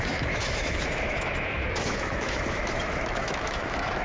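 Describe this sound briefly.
A small motor on a DIY miniature construction machine runs steadily, with a continuous crunching, crackling noise over it.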